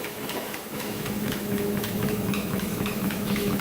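Motorised dog treadmill running with a dog walking on it: a steady, faint motor hum with light, irregular ticking of the dog's steps on the moving belt.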